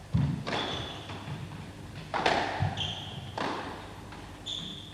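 A squash rally: the ball is struck by rackets and smacks off the court walls and floor, a sharp hit about every second with a short echo, and shoes squeak briefly on the court floor twice.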